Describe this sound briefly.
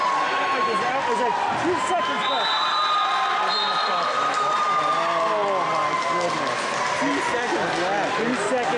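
Spectators in a gymnasium: many overlapping voices talking and calling out.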